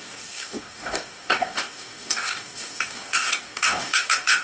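Metal spoon clinking and scraping against a ceramic bowl of broth: scattered light taps, then a quick run of louder clinks near the end.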